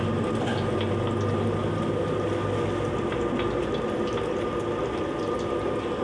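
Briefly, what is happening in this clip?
Fu yung hai egg omelette deep-frying in hot oil in a steel wok, with a steady sizzle and bubble.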